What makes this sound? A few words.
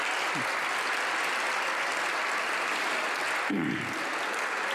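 applause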